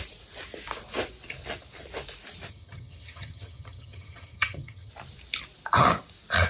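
Close-up mouth sounds of a person chewing a crisp seaweed roll snack: small, irregular crunches and crackles. A couple of louder mouth sounds come near the end.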